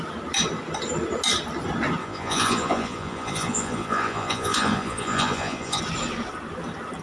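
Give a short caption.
Steel spoon stirring raw chicken pieces in a glass bowl: soft scraping and squelching, with several sharp clinks where the spoon strikes the glass.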